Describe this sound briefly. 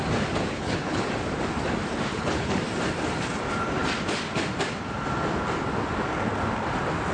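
New York City Subway train rolling across a steel bridge: a heavy, steady rumble with wheels clattering over the rail joints, and a faint thin wheel squeal now and then.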